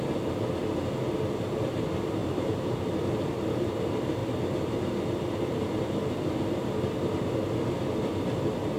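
Hotpoint Ultima S-Line tumble dryer running with a full load: a steady hum and rumble from its motor and turning drum.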